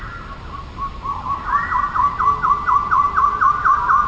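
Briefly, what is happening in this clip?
A songbird singing: a few short whistled phrases.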